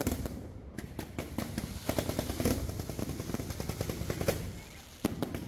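Fireworks display going off: dense volleys of rapid sharp cracks and pops as fountains and cake batteries fire crackling sparks upward, with a short lull about four and a half seconds in before a loud new volley.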